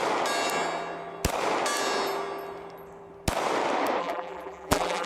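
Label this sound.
pistol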